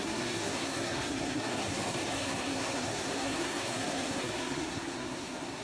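AEG LX9-3 bagless canister vacuum cleaner running with a steady motor whir and rush of air, a little quieter from about five seconds in.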